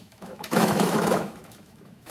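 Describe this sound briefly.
A tipped-over push mower is set back on its wheels on concrete and the plastic oil drain pan is pulled aside, giving rough scraping and clunking.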